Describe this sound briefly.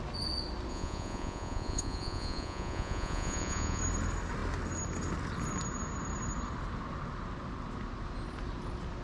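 Street traffic noise: a steady low rumble of car engines and tyres from vehicles driving and passing.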